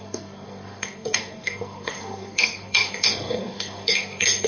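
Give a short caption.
A metal spoon clinking and scraping against a glass jar and glass dish as melted chocolate is scooped out: a run of short, irregular clinks and knocks.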